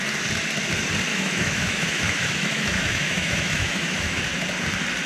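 KATO N-gauge E257 series 2000 model train running past on the track: a steady rolling hiss of its wheels on the rails with a low motor hum, starting abruptly as it comes by.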